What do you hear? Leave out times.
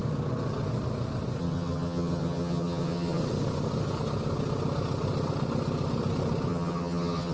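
A CC 203 diesel-electric locomotive's GE 7FDL-8 diesel engine accelerating a train, together with its traction motors.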